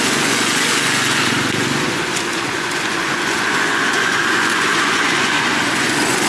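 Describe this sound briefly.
Road traffic on a rain-wet street. Engines hum steadily, and tyre hiss swells and fades several times as vehicles go by.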